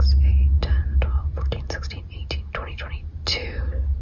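A woman whispering under her breath, counting crochet stitches quietly to herself.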